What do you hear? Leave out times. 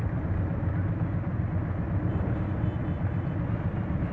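Many motorcycles riding together: a steady run of engine and road noise.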